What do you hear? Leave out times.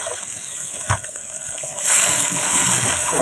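Onion paste frying in hot oil in an aluminium kadhai.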